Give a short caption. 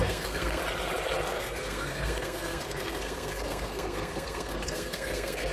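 Reduced tomato sauce bubbling and sizzling in a frying pan on the heat, a steady crackly hiss, with a few light knocks of a slotted spatula as drumsticks are lifted out.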